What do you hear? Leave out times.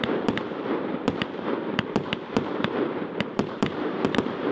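30 mm Category 4 fireworks battery (cake), Color Glittering Willow, firing: a few separate sharp cracks.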